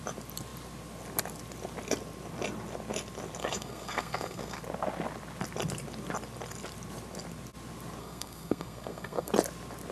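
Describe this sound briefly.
Close-miked chewing and wet mouth smacks of a person eating a mouthful of sauce-covered hamburg steak and white rice, with irregular sharp clicks and smacks.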